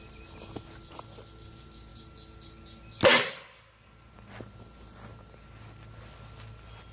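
A 16-cubic-inch PVC air cannon with an electric solenoid valve, charged to 300 PSI, fires a golf ball once about three seconds in: a single sharp blast of released air that dies away within about half a second.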